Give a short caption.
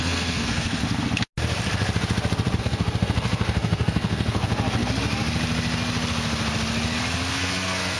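Quad bike (ATV) engines revving under load in deep mud.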